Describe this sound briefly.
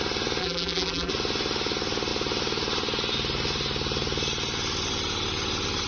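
Small engine running steadily to drive a homemade circular saw bench, its large blade cutting lengthwise through a waru (sea hibiscus) log.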